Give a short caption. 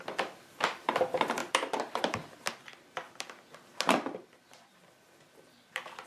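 Handling noise from a Tefal Effectis steam generator iron's power cord being wound into the cord storage around its plastic base.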